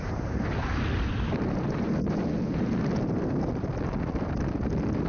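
Freefall wind blasting over the microphone of a camera worn by a skydiver: a loud, steady rushing noise, heaviest in the low end.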